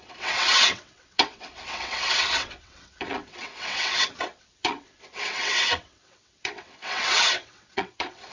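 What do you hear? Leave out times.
Hand file rasping along the steel edge of a card scraper clamped in wooden blocks, jointing the edge flat and square.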